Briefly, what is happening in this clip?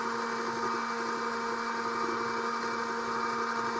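Electric oil-extractor pump running with a steady hum, sucking the used engine oil out through a thin tube from the top of the engine.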